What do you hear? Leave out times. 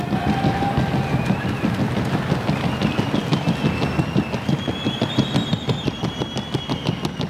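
Hoofbeats of a Colombian trocha horse working its gait.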